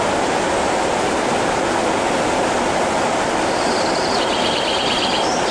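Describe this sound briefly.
The Glatt river rushing over shallow riffles, a steady, unbroken roar of running water.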